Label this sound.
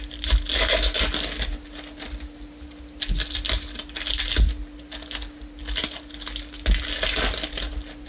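card pack wrapper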